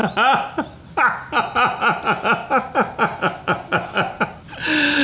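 Men laughing hard: a long run of quick 'ha' pulses, about six a second, each dropping in pitch.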